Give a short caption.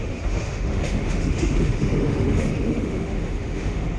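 Indian Railways ICF sleeper coaches rolling past close by: a steady rumble of steel wheels on the rails.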